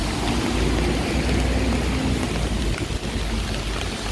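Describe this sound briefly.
Heavy rain falling on a city street, with a steady low rumble of traffic.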